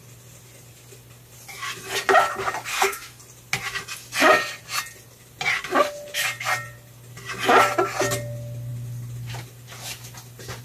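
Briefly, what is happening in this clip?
A spatula scraping and knocking against a stainless steel pot while stirring garlic frying in oil, in irregular bursts with the pot ringing briefly after some knocks. A steady low hum runs underneath.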